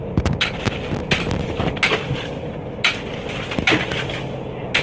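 An axe chopping into block ice frozen rock-hard after days in the hold. It gives a series of sharp crunching strikes, about seven of them at an uneven pace of roughly one a second.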